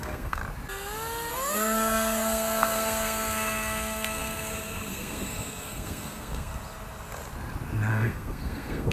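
Small brushless electric motor on a foam RC glider spinning a three-bladed pusher prop: a whine that starts about half a second in, rises in pitch as it spools up, then holds steady for several seconds before dying away. The plane is stuck on the grass with not enough grunt to take off.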